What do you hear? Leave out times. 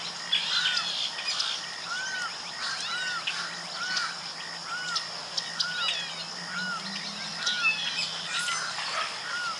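Outdoor wetland ambience.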